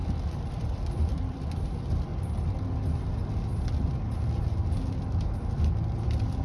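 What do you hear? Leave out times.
Steady road noise heard from inside a moving car's cabin: a constant low rumble of tyres on wet highway pavement, with the engine running underneath.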